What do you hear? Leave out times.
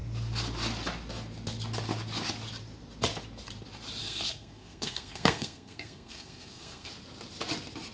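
Cardboard packing blocks being handled and pulled out of a desktop PC case: rustling and scraping of cardboard with a few sharp knocks.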